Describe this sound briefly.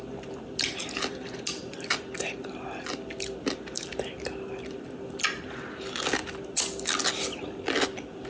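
Close-miked biting and chewing of a crunchy baby dill pickle: irregular crisp crunches and wet mouth sounds. A faint steady hum runs underneath.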